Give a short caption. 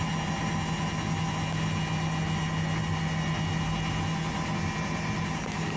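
Ariston front-loading washing machine running its drum on a spin with an unbalanced load: a steady motor hum and whir, with a few short clicks.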